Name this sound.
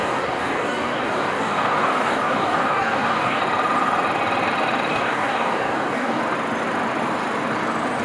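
traffic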